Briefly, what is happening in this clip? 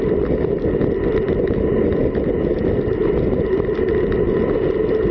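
Wind rushing over a Garmin VIRB action camera's microphone on a bicycle descending at about 40 km/h. It is a steady, loud, low wind noise with no breaks.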